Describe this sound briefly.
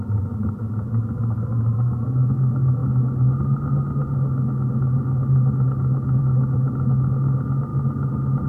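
Electric motor of a battery-powered outrigger banca running.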